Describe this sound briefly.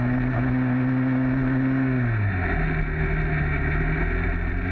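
Two-stroke motorized-bicycle kit engine fitted with a reed valve, running steadily under throttle while riding.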